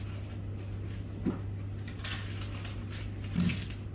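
Kitchenware being handled on a counter: a few light clatters and scrapes, then one loud knock about three and a half seconds in, over a steady low hum.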